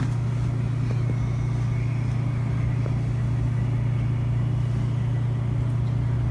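Steady low hum with a few faint clicks and no voices.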